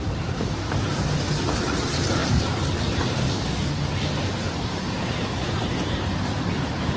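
Rain falling: a steady hiss with a few faint drips.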